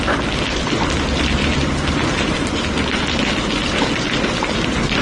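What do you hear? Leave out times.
Steady rain falling, with individual drops ticking through it and a low rumble underneath.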